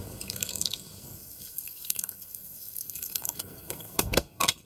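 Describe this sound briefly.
Water trickling and dripping as it is poured from a thermos bottle into a cup.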